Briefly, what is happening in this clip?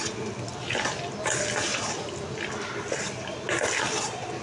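Steel spoon stirring thick semolina and yogurt batter with chopped vegetables in a stainless steel bowl, with scraping and a few sharp clinks of metal on metal.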